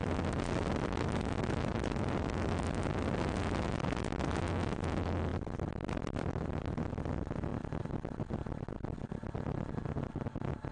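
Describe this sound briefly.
Yamaha R15's single-cylinder engine running steadily at highway speed, with wind rushing over the bike-mounted camera's microphone.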